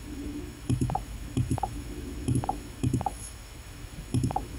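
Computer mouse button clicking five times, each click a quick press-and-release pair, about one every second, over faint room noise.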